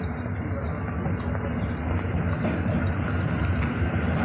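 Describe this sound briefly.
Crickets trilling steadily, over the low rumble of an approaching train that grows slowly louder.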